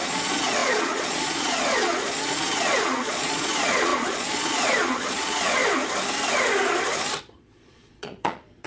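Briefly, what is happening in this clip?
Cordless drill boring pocket holes through a pocket-hole jig into a board: two long drilling runs.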